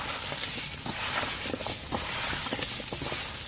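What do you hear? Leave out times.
Plastic-gloved hands mixing raw chicken wings with seasoning in a metal bowl: wet squishing of the meat and crinkling of the plastic gloves, with many small clicks and crackles.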